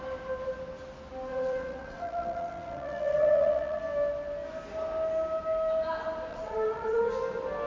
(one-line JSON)
{"title": "Rijeka, ChakraMan, PassageUnderStreet", "description": "Street Player between trips", "latitude": "45.33", "longitude": "14.44", "altitude": "9", "timezone": "Europe/Berlin"}